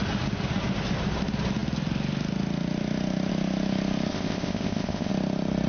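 Small motorcycle engine of a motorcycle-and-sidecar rickshaw running as it rides along the road, rough at first and settling into a steady hum about two seconds in.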